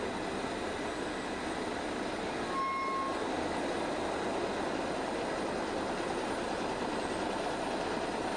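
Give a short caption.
Steady heavy-vehicle noise, a truck engine and rolling wheels, that changes abruptly several times.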